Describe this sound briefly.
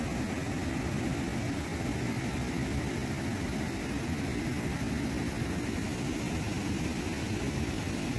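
Boali Falls, a large waterfall, pouring over rock ledges: a loud, steady, unbroken rush of falling water.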